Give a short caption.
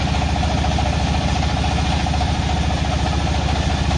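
Sawmill's engine idling steadily with a fast, even beat, running unloaded with no wood being cut.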